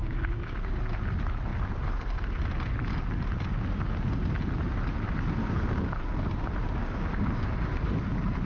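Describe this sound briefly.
Wind buffeting the microphone over the crunch of knobby mountain bike tyres rolling on loose gravel: a steady, loud rushing noise.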